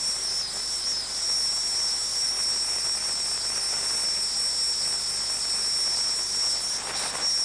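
Spotting-table air gun blowing a steady hissing jet with a high whistle over a damp spot on a garment, drying the freshly bleached spot.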